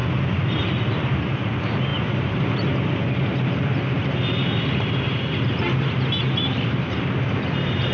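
Steady low outdoor rumble, with a few faint high bird chirps about halfway through and near the end.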